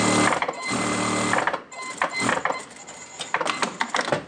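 Industrial flatbed sewing machine stitching fabric: two steady runs of about a second each with a brief pause between, then stopping and starting in shorter, uneven spurts.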